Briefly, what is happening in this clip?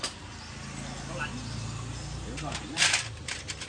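A pressurised spray hissing loudly and steadily at the open clutch of a motorcycle engine.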